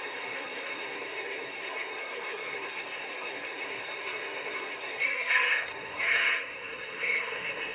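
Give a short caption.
HO scale model diesel locomotive's DCC sound decoder playing through its small speaker.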